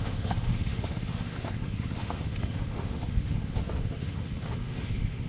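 Wet mud and water sloshing and squelching under a pair of bullocks' hooves and a wooden plank leveller dragged through a flooded paddy field, with scattered small splashes over a steady low rumble.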